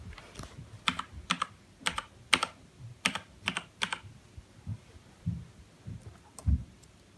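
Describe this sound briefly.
Keys being pressed by hand on a series of computer keyboards, in quick runs of taps. The soft membrane keys of a Microsoft Natural Ergonomic Keyboard 4000 come first.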